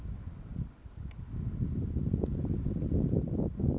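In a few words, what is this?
wind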